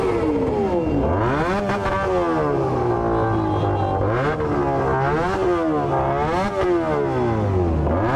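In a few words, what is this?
motorcycle engine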